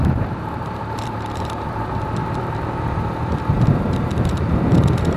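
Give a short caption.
Wind buffeting the microphone over the low, steady rumble of a motorcycle riding through city traffic.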